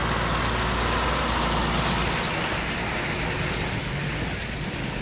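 Tata diesel container truck passing close by on a wet road: a steady engine rumble mixed with tyre noise on the wet surface, easing slightly near the end as it goes by.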